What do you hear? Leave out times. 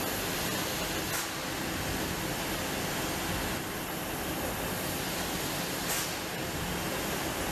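Trumpf L2530 4 kW CNC laser cutter cutting metal sheet: a steady, loud hiss from the cutting head with a steady machine hum underneath.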